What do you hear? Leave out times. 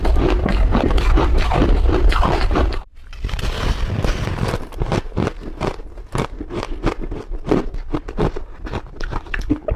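Close-up biting and crunching of powdery ice, a dense, rapid crunching.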